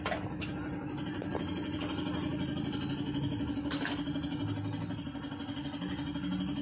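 An engine idling steadily, with a few light clicks near the start and about three and a half seconds in.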